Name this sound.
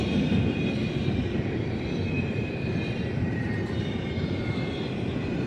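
freight train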